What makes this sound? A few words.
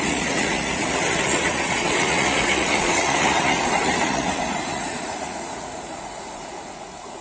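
train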